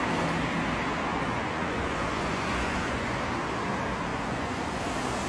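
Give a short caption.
Street traffic.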